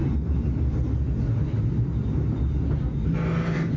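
Running noise on board the Western Train tram: a loud, steady low rumble of wheels on rail, with a brief higher-pitched sound a little after three seconds in.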